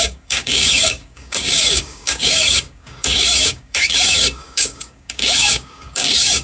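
A flat file rasping across the steel raker (depth gauge) of a Stihl .404-pitch chainsaw chain, in about eight steady back-and-forth strokes with a short pause about two-thirds of the way through. The strokes are lowering the depth gauge to set the chain's cutting depth.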